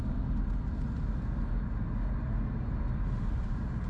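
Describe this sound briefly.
A BMW roadster being driven: a steady, loud low rumble of engine and road noise, the engine note shifting with the revs.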